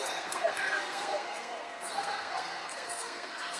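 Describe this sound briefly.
Wrestling shoes squeaking on the mat as two wrestlers scramble.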